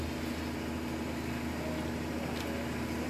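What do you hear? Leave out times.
An engine running steadily at constant speed, a low drone.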